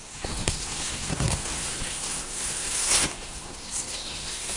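Rustling and crackling of dry leaves and brush in undergrowth, with a few soft thumps in the first second and a louder rustle about three seconds in.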